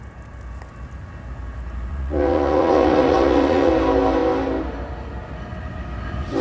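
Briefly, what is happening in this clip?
BNSF freight locomotive's air horn sounding the grade-crossing pattern of long, long, short, long blasts, over the low rumble of the approaching train.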